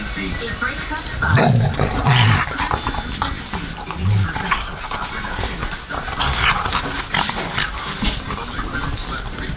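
Small dogs playing with a piglet on a couch: two short growls about two seconds in, a shorter low grunt a little later, and rustling and small clicks of movement throughout.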